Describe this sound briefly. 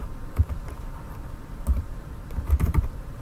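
Typing on a computer keyboard.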